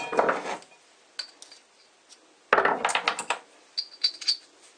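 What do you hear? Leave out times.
Steel parts of a Metabo Futuro keyless drill chuck clinking and knocking together as the chuck is reassembled by hand: many light metallic clicks, with a few longer scrapes of metal sliding on metal.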